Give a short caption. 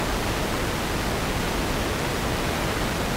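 Steady, even hiss of microphone background noise, with no other distinct sound.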